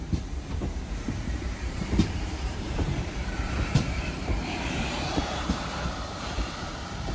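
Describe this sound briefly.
GWR Large Prairie 2-6-2 tank locomotive 4144 and its coaches rolling slowly past close by, wheels clicking irregularly over rail joints over a low rumble.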